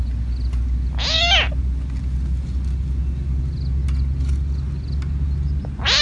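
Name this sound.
cat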